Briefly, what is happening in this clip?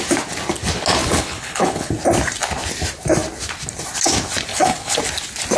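American Staffordshire Terrier puppies squeaking and whimpering in short, scattered cries as they jostle for their mother's teats while nursing, amid many small clicking and smacking sounds.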